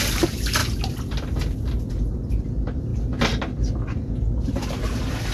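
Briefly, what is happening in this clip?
Seawater sloshing and splashing against a sailboat's hull at anchor, with scattered knocks and clicks.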